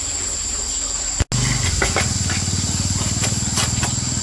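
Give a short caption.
Steady high drone of insects chirring, with scattered scrapes and knocks of a steel trowel on wet mortar and hollow cement blocks as the blocks are laid.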